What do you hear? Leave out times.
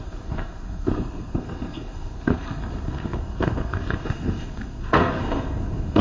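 Inline skate wheels rolling over paving stones, with a low rumble and scattered small clicks and clacks.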